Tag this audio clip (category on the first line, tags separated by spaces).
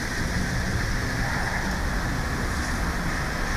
Soundscapes > Nature
artistic-intervention Dendrophone field-recording modified-soundscape natural-soundscape nature raspberry-pi soundscape weather-data